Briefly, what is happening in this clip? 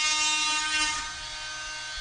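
Motorised machinery working in the kitchen, heard from the next room.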